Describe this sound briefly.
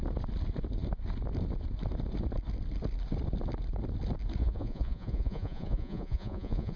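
Mountain bike rolling fast over a dirt woodland trail, heard through a camera clamped to the seatpost: a continuous rumble of knobbly tyres on dirt with constant small rattles and knocks as bumps jolt through the frame.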